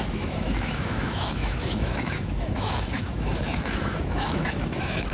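Footsteps crunching on packed snow: a series of short, irregular scraping crunches.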